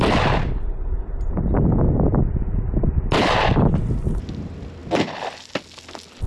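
Shots from a Sig Sauer P220 Legion 10mm pistol: two broad blasts about three seconds apart, then a sharp crack about five seconds in, with a low rumble of wind on the microphone between them.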